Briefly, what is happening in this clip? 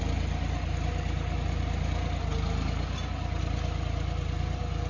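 John Deere tractor's diesel engine running steadily under load while pulling a plough through the soil.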